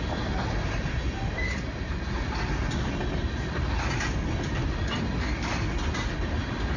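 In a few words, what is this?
freight train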